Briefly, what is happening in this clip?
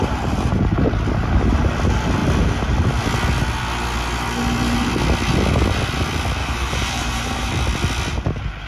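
New Holland TT75 tractor's diesel engine running steadily under load, pulling a three-disc plough through dry soil.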